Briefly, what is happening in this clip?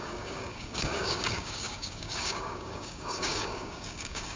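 Scissors cutting out a marked piece of sheet material.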